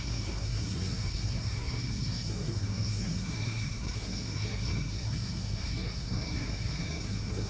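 Steady low outdoor rumble, with a constant faint high-pitched hum and a thin high tone that comes and goes every second or two.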